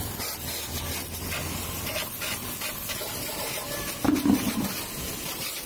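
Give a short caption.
High-pressure water jet from a pressure washer hissing steadily as it sprays onto a motorcycle's bodywork, engine and front wheel.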